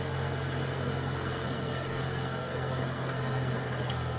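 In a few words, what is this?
hum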